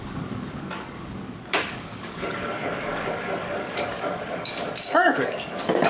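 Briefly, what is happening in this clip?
Steel hand wrenches clinking and knocking against a bench vise and a mower-deck gauge wheel's bolt as its nut is tightened: many separate sharp metal clinks, irregularly spaced.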